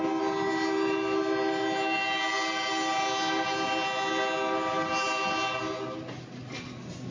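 Diesel locomotive's air horn sounding one long, loud blast of several notes together. It cuts off about six seconds in, leaving a lower steady hum.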